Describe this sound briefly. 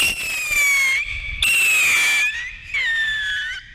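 Funke 3-stage whistling rockets (Triller) going up.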